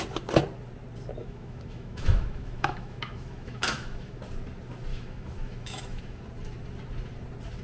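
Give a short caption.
Apple being slid back and forth over a handheld mandoline slicer.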